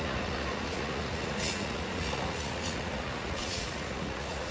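Amtrak passenger train cars rolling past on the rails, a steady rumble with several brief high-pitched wheel squeals about midway, as the last car goes by.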